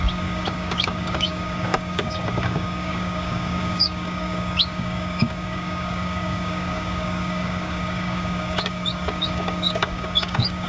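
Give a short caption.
A newly hatched chick peeping inside an egg incubator.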